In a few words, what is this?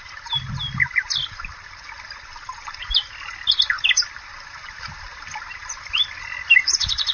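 bird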